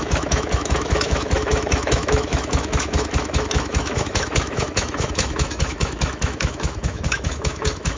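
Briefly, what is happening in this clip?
Ruston Hornsby single-cylinder stationary engine running at a steady rapid beat, belt-driving a reciprocating power hacksaw.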